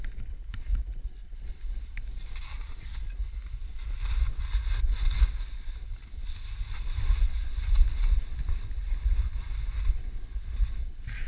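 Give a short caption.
Wind buffeting the camera's microphone with a low rumble during a fast descent, over a hiss and scrape of edges cutting through snow that swells and fades with each turn.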